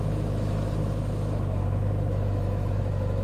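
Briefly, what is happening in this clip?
JCB 3DX backhoe loader's diesel engine running steadily at an even, low speed, with a few faint clicks.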